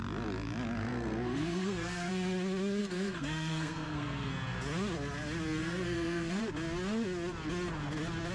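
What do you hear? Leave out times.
Two-stroke motocross bike's engine at race pace, revving hard and backing off again and again.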